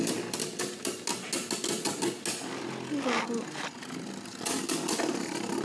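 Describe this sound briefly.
Two Beyblade Burst spinning tops whirring in a plastic stadium and clashing again and again, with sharp plastic-and-metal clacks coming in quick irregular runs.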